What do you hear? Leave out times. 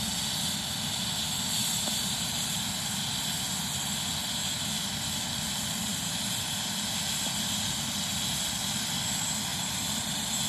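Rescue helicopter's turbine engines and main rotor running steadily on the helipad during start-up, before lift-off: an even high-pitched turbine whine over the rotor's rushing.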